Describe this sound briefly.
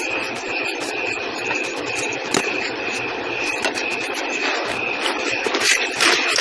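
Clothing or gear rubbing and scraping against a body-worn camera.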